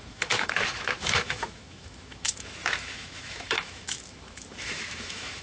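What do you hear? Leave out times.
Brown paper bag rustling and crinkling in irregular bursts of sharp crackles as a gray squirrel rummages inside it.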